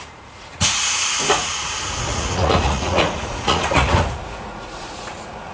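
Sharp compressed-air hiss about half a second in from the door engines of a JR 205 series electric train at a station stop, followed by several dull thuds as the sliding doors move and seat.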